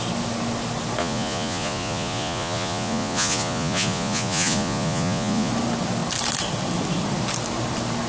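A handful of short, sharp clicks and taps, a few in a cluster near the middle and one last one late on, over a faint steady low hum.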